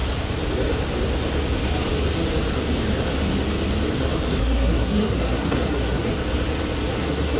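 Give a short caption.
Steady mechanical noise from a running refrigeration chiller, its condenser fan and compressor.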